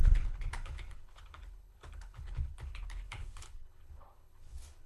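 Typing on a computer keyboard: a run of quick keystrokes, with a brief pause about two seconds in.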